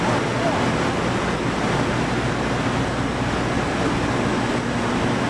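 Steady rushing noise of a woodworking factory floor, machinery and air running with no change, with faint voices under it.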